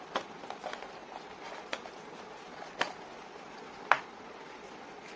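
Handling noise from a Peak Design Slide Lite camera strap and its cardboard packaging: a few scattered sharp clicks and light knocks, the sharpest about four seconds in, over a steady faint hiss.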